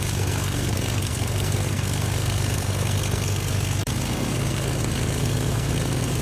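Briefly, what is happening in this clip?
A Corvair air-cooled flat-six aircraft engine idling steadily at about 1,000 rpm and turning the propeller on its first ground run, running smoothly.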